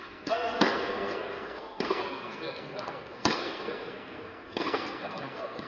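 Tennis balls struck with rackets and bouncing on an indoor court, echoing in a large hall. Sharp hits come about a second in and, loudest, about three and a half seconds in, with softer ones around two and five seconds.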